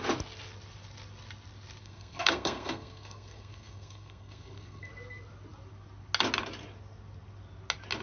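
Stir-fry of bamboo shoots and chicken being stirred and tossed in a nonstick frying pan: four short bouts of scraping and clattering against the pan, over a steady low hum.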